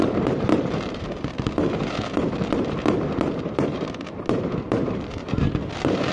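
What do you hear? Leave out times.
Aerial fireworks bursting.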